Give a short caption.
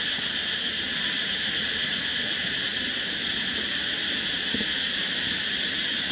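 Insects, cicadas, droning in a steady high-pitched chorus.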